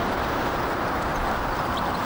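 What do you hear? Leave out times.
Steady rush of strong wind buffeting the microphone, with a deep rumble underneath, on a moving bicycle.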